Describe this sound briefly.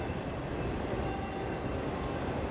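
Freight train of autorack cars rolling past at close range: a steady rumble and rattle of steel wheels on the rails, with faint squealing tones that come and go.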